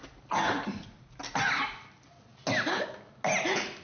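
A woman's harsh, coughing cries in five sudden bursts about a second apart.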